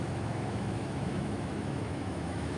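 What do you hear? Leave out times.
Engine rumble with road and wind noise, heard from inside a moving road vehicle.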